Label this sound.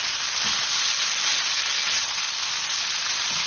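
frying pan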